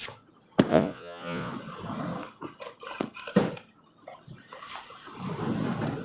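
Water splashing and sloshing on a wet wooden deck, broken by several sharp slaps and knocks, as small live mullet are got out of a plastic bait bottle onto the boards.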